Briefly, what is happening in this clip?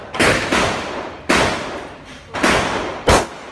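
Gunshots at a shooting range.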